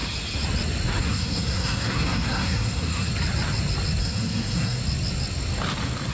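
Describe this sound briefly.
Insects trilling: a steady high buzz throughout.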